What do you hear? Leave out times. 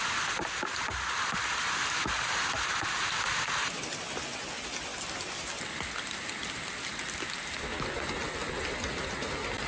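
Steady rain falling, with scattered sharp, close drops striking near the microphone. The rain sound shifts abruptly several times, as if separate recordings were cut together.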